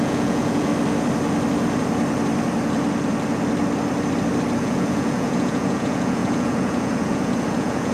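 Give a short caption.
The Cummins ISM straight-six diesel of a 2010 MCI D4500CL coach running steadily at highway speed, heard from inside the passenger cabin as a constant engine drone over road and tyre noise.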